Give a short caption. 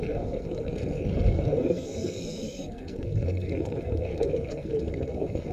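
Scuba diver breathing through a regulator underwater.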